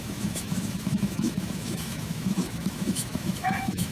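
Pen writing on paper, faint scratching strokes of handwriting, with a short faint tone near the end.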